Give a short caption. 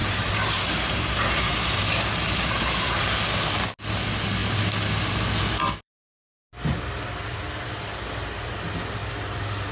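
Chopped onions frying in tomato sauce in a steel pot, sizzling steadily, with the silicone spatula scraping and tapping against the pot as it stirs. The sound breaks off abruptly a few times.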